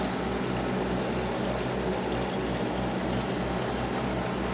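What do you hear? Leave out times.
Aquarium pump or filter running with water flowing.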